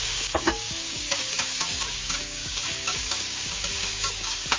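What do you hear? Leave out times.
Stir-fry sizzling in a stainless steel wok while a metal spatula stirs and scrapes, clinking against the pan.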